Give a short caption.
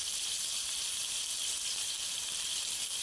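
Bacon frying in a skillet over a small wood fire, a steady sizzle.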